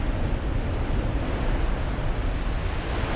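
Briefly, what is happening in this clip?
Big storm surf breaking and rushing ashore, heavy and continuous, with wind rumbling on the microphone.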